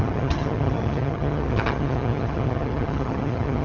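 Electric room fan running steadily, with three faint clicks from small objects being handled.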